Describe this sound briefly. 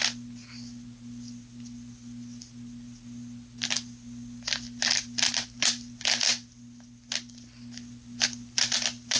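3x3 Rubik's cube being turned by hand during a solve: quick clusters of sharp plastic clicks as the layers are rotated, with pauses between bursts, over a low steady hum.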